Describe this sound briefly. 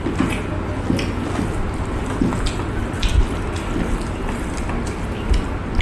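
Close-up eating sounds: chewing and lip smacks, with many small wet clicks, and fingers squishing rice and curry together on the plates.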